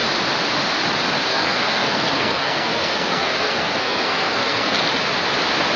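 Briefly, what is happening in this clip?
Small river flowing steadily over rocks, a constant rushing of water.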